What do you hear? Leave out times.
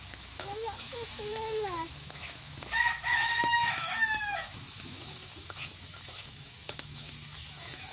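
Sago grubs (palm weevil larvae) sizzling as they fry in an oiled wok, with a metal spoon scraping and clicking against the pan as they are stirred.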